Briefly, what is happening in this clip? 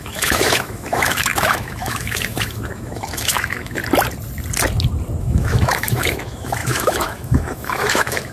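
Shallow river water flowing and babbling over pebbles and rocks, with irregular small splashes and gurgles.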